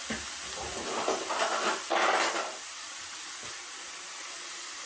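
Ground beef and vegetables sizzling steadily in a frying pan. Over it come scraping and clinking from a fork in a glass jar of mustard, loudest about two seconds in.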